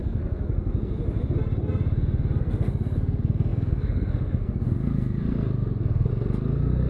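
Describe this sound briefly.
Motorcycle engine running as the bike is ridden slowly, the sound holding steady.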